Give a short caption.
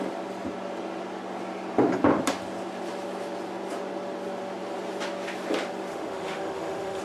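A few knocks and clinks of steel parts handled on a wooden workbench.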